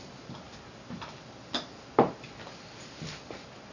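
A few faint short taps and clicks, the sharpest about two seconds in.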